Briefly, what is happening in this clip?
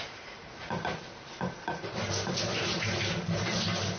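Light knocks and clinks from a non-stick frying pan on the stovetop as a sandwich toasting in it is pressed down by hand.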